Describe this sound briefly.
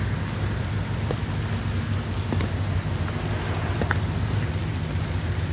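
Steady rain falling on wet pavement, over a low steady hum.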